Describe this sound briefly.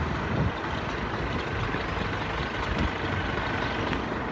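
Heavy tow truck's diesel engine running steadily as it moves through the junction.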